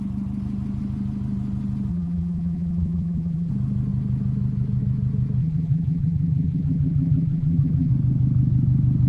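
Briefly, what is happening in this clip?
2016 Subaru WRX STI's turbocharged 2.5-litre flat-four idling steadily with a low, even rumble.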